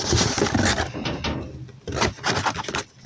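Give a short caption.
Cardboard packaging being handled as a boxed action figure is lifted out of a cardboard shipping box.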